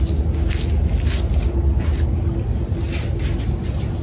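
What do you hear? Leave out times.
An Asian elephant eating cut fruit from a bowl.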